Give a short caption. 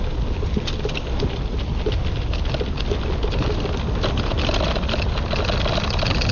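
Off-road ride on an electric bike with a Bafang BBS02 750W mid-drive motor: steady wind rumble on the action-camera microphone, with many short knocks and rattles as the bike runs over rough ground.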